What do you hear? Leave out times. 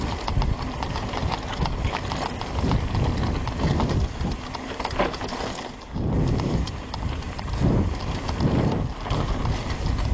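Mountain bike riding fast down a dirt singletrack, heard from a camera on the rider: the bike clattering and knocking over bumps, over uneven rumbling surges of tyre and wind noise.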